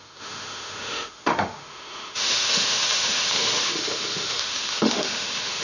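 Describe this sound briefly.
Cooking in a frying pan.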